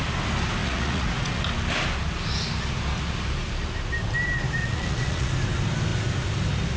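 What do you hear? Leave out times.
Spice paste with shallots and bay leaves being stir-fried in an aluminium wok.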